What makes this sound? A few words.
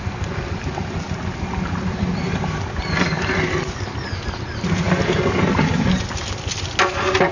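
stirring pot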